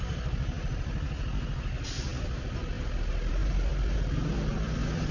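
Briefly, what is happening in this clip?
Busy city street traffic: a steady din of passing cars, taxis and buses.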